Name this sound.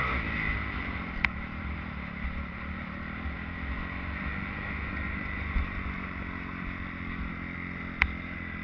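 dirt bike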